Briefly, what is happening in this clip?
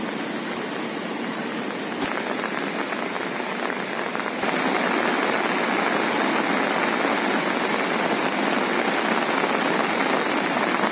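Steady rushing noise of rain and a swollen, fast-flowing river in flood.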